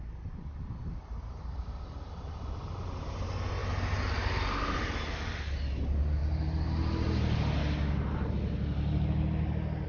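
Road traffic passing close: a swell of tyre and engine noise that peaks about four to five seconds in and fades, followed by a low, steady engine hum.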